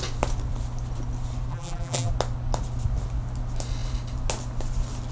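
Plastic packaging being pulled and torn open by hand: irregular crinkles and sharp snapping clicks, over a steady low hum.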